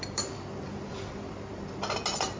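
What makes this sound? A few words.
cutlery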